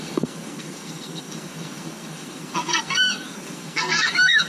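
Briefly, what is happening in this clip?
Wetland birds calling.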